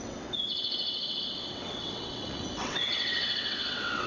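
High chirping tones, about half a second in and again from three seconds in. From about three seconds a whine falls steadily in pitch as a 207 series electric train's traction equipment starts the train pulling away.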